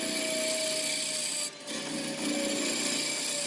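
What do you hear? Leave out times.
Lathe tool cutting into a large, charred wooden log spinning on a wood lathe: a continuous rough scraping and tearing of wood as shavings peel off.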